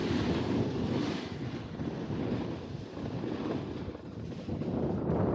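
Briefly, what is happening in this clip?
Wind buffeting a small action camera's microphone during a fast snowboard descent, mixed with the hiss of the snowboard's edge scraping over groomed snow, swelling and easing with the turns.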